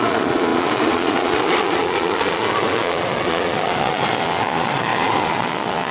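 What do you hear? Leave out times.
Jet engines of an Amazon Prime Air Boeing 767 freighter on landing approach, passing close overhead.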